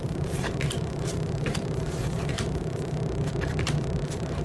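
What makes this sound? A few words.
trading cards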